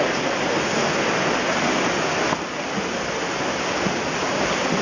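Water splashing from water polo players swimming hard down the pool, a steady rushing noise with no single strikes.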